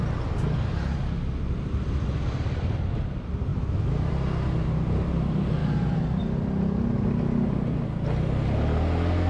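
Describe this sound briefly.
Yamaha Mio Sporty scooter's engine running under way, heard from the rider's seat with wind rumbling on the microphone.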